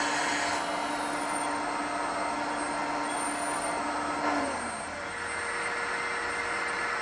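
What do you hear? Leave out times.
Hydraulic pump of a LESU HMK 490 radio-controlled excavator whining steadily as the scrap grapple is worked.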